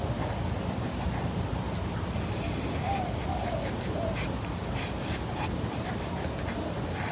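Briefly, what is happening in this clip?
Pencil scratching on paper in faint, irregular strokes as it shades and outlines a drawing.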